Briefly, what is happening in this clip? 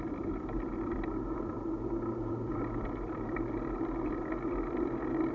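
Steady rumble and wind noise of a moving two-wheeler heard through a camera mounted on it.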